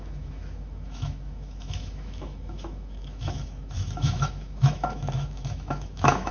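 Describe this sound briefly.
Chef's knife cutting the kernels off an upright ear of fresh sweet corn: repeated downward scraping strokes along the cob, with kernels dropping into the container and a few louder sharp knocks scattered through.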